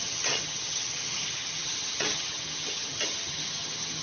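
Flaked milkfish and vegetables sizzling in a frying pan while a metal spatula stirs them, knocking sharply against the pan three times.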